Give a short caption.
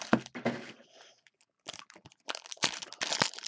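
Foil wrapper of a Topps Chrome trading-card pack crinkling and tearing as it is opened by gloved hands, with the cards inside handled and shuffled.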